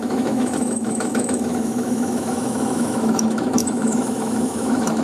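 Drill press motor running steadily with a strong even hum while the bit drills into clear acrylic.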